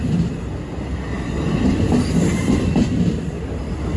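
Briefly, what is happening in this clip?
NJ Transit bi-level commuter train rolling past, steel wheels clicking over the rail joints with several brief high wheel squeals. It grows louder throughout as the locomotive at the rear draws near.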